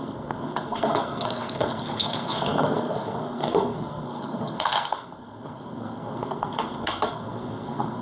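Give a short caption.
Dishes being washed by hand in a stainless steel sink: water running with frequent clinks and knocks of dishes and a pan being handled.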